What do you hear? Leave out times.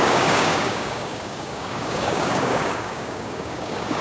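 Surf.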